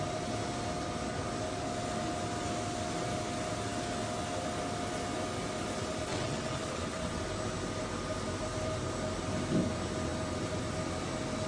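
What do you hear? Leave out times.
Semi-automatic HPL sheet cutting line running: a steady machine noise with a constant whine.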